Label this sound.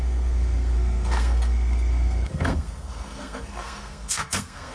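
drawer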